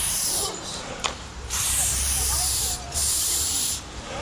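Aerosol spray-paint can spraying in three hissing bursts: a short one at the start, then two longer ones about two and three seconds in, each cut off sharply as the nozzle is released.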